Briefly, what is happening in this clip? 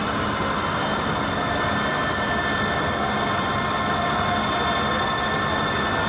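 Ultra Max JHS 1300 film slitter-rewinder running at speed, winding slit film onto rolls: a steady mechanical whirr with several constant high-pitched whining tones over it.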